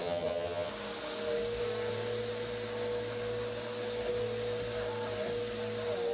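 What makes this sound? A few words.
vacuum cleaner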